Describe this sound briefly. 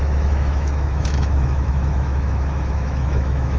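Car heard from inside the cabin while driving in the rain: a steady low drone of engine and tyres on the wet road.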